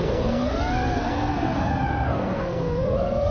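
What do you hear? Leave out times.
Motors and propellers of a Geprc Mark 5 FPV quadcopter whining in flight.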